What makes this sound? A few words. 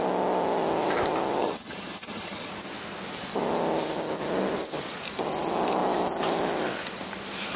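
cat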